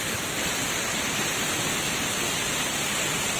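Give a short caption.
Steady, even hissing of water, without breaks.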